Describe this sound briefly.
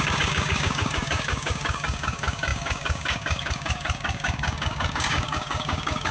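Kubota ZT140 single-cylinder diesel engine running steadily on a plowing tractor, a rapid even chugging.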